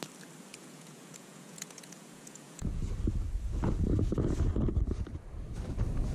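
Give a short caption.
A faint hiss with a few isolated sharp clicks.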